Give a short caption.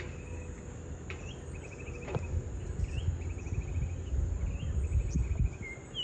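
Distant tracked hydraulic excavator (backhoe) working.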